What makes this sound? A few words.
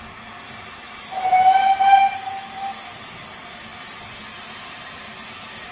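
steam locomotive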